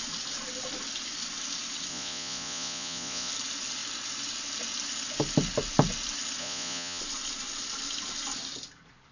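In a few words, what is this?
water tap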